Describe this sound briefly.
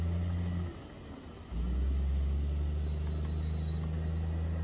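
Heavy diesel engines of a crawler bulldozer and dump trucks running steadily with a loud, deep drone.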